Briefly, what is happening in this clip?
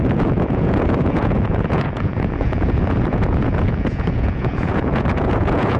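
Steady rush of wind buffeting the microphone held out of a moving train's window, over the rumble of the train running on the track.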